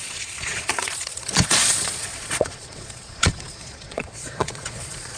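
A long-handled hoe striking into red earth, digging out a banana plant with its roots. There are two loud blows about two seconds apart, with smaller knocks and scraping between.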